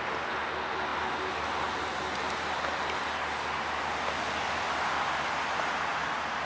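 Steady outdoor background noise of road traffic, with a faint low hum and no distinct events.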